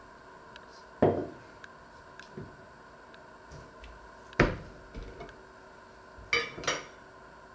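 Handling a glass pickle jar on a wooden chopping board: separate knocks and clinks as the jar is set down and its lid is taken off and put down. There is one knock about a second in, the loudest about halfway, and a quick pair near the end.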